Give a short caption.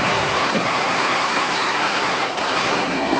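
Diesel engines of loaded FAW 6x4 logging trucks running as the trucks drive past close by.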